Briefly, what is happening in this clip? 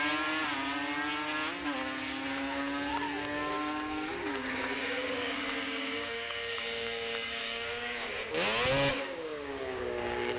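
Drag-racing ATV engines. A quad launches and accelerates away, its pitch climbing and dropping back with each upshift.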